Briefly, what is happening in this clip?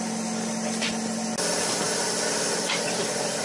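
Woodshop sounds: a steady machine hum, with scattered knocks and clatter as hardwood boards are handled and marked out.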